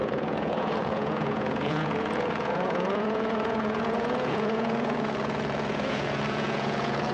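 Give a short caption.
Ford Fiesta WRC rally car's turbocharged 1.6-litre four-cylinder engine driven flat out, revving up and down again and again through gear changes and lifts.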